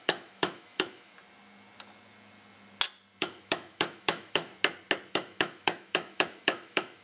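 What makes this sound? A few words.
hammer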